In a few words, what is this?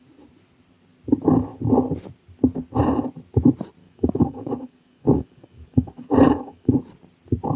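fountain pen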